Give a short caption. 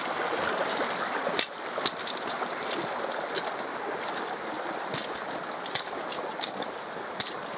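Footsteps clicking irregularly on the metal treads of a wire-mesh swing bridge, over a steady rush of running water.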